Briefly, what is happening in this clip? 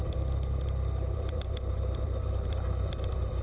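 ATV engine running under load through shallow water, its pitch rising and falling with the throttle over a steady low rumble.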